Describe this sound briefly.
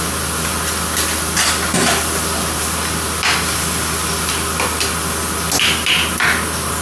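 A black ladle knocking and scraping against a stainless steel wok while chicken and pineapple in sauce are stirred.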